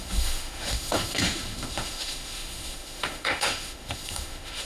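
Scattered clicks and light knocks of objects being handled on desks, the sharpest about one and a half seconds in and again about three and a half seconds in.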